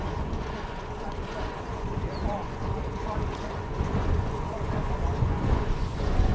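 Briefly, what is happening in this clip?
Wind buffeting the microphone of a bike-mounted camera while riding, a steady low rumble.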